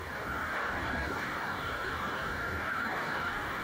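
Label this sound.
waves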